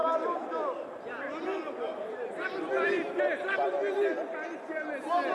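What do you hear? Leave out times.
Several men's voices shouting and calling out across a football pitch, overlapping in loose chatter.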